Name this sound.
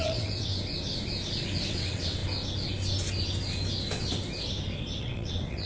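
chirping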